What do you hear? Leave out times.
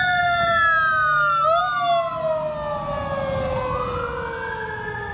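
Fire engine sirens wailing.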